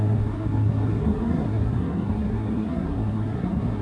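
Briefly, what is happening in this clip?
Microlight aircraft's engine and propeller running at takeoff power, a loud steady drone heard inside the cockpit.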